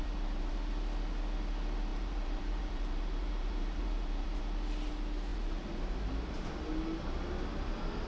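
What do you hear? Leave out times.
Interior sound of a 2015 Gillig Advantage transit bus: a low engine rumble with a steady hum while it idles.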